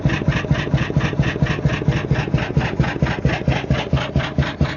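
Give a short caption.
Krimo hot-bulb oil engine, a single-cylinder 21.9-litre, 35 hp unit built in the late 1930s by Kristdala Motorfabrik, running with a steady rhythmic beat.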